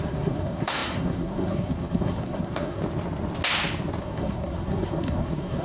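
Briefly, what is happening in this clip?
Wood fire burning on a fireplace grate: a steady low rush of flame with scattered crackles and a handful of sharper pops from the burning logs.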